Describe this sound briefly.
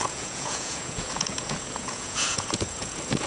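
A cat batting at a camera strap close against the phone.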